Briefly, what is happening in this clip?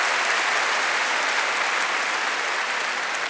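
A large audience applauding.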